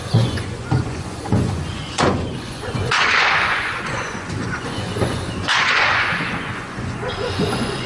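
Two blank-pistol shots about two and a half seconds apart, each a sharp crack followed by a trailing echo, with a lighter crack shortly before them: the gunfire fired during obedience heelwork to test the dog's steadiness to shots.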